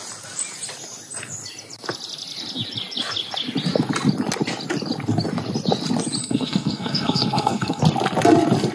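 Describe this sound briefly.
Water bubbling at a boil in a large aluminium pot.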